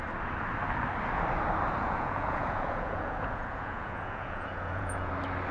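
Steady rush of wind and road noise from riding a small e-bike along a roadside path, swelling slightly about one to three seconds in.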